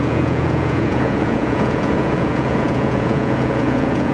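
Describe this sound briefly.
Gillig Phantom transit bus with a Cummins ISL six-cylinder diesel, idling steadily while parked, with a deep low engine note.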